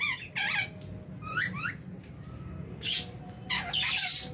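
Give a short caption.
A flock of lovebirds giving shrill squawks and chirps in irregular bunched bursts.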